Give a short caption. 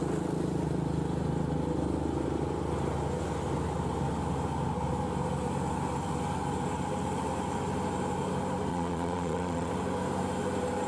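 Heavy loaded diesel trucks, Hino Ranger among them, pulling up a hill in low gear as they pass.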